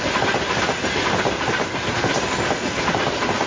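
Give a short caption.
Freight train of open gondola wagons rolling past, steel wheels clattering over the rail joints in a dense, steady rhythm.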